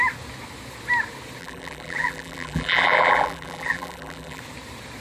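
A whale breathing out at the surface: one loud, short blow about three seconds in, lasting about half a second. A bird gives four short calls, about one a second.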